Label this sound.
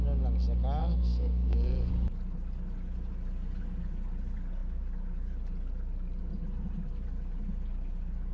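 voices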